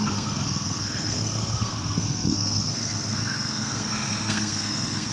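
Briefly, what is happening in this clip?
A steady high-pitched drone of insects over a low, even engine-like hum.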